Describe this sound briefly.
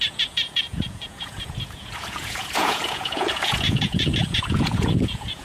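Shallow muddy water sloshing and splashing as a bamboo plunge basket is pushed down through it to trap fish.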